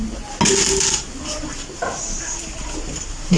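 One sharp click about half a second in, with a short ringing tail, over faint room noise; a woman's voice trails off at the start and speaks again near the end.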